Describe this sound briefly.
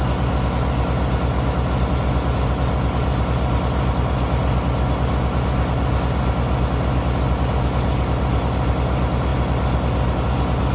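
Semi-truck diesel engine running steadily at about 1500 rpm while its air compressor builds brake air pressure, heard from inside the cab.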